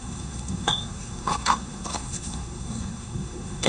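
Aluminium cookware clinking: a few light knocks, then a louder metallic clank with a short ring near the end as an upturned aluminium bowl is set on the pot as a lid.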